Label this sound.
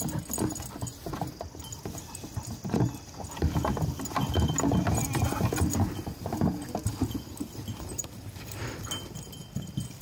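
goat hooves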